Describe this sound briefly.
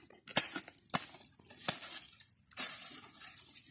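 Dry grass and leaves rustling and crackling in uneven spells, with scattered snaps and scrapes, as hands handle and break apart a bunch of green saba bananas on the ground.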